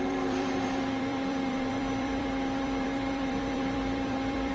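Steady machine hum of a Doosan Lynx 220LMA CNC turning center running with its spindle and live tool at rest. Just before the end a higher tone and more hiss set in.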